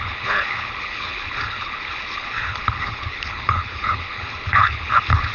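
Whitewater rapids rushing around a kayak, with several sharp knocks in the second half.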